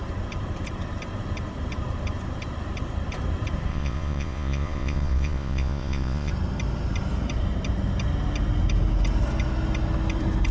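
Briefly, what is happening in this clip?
Car cabin sound of a car rolling in neutral.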